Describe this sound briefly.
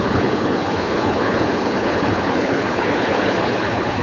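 Ocean surf washing steadily onto a sandy beach, an even rushing noise, with a few brief faint high chirps here and there.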